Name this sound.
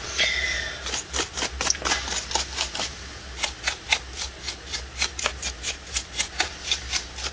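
cleaning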